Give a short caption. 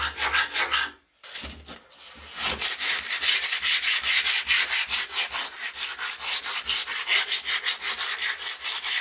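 Sandpaper rubbed back and forth by hand along a wooden axe handle in quick, steady strokes.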